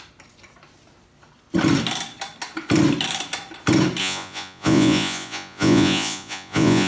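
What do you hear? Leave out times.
Husqvarna 266 XP two-stroke chainsaw, running through a custom-built exhaust pipe in place of its muffler, being pull-started for the first time on the new pipe.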